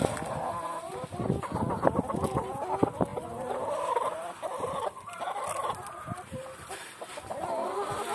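A flock of hens and roosters clucking continuously, many short overlapping calls, as they feed on scattered wheat.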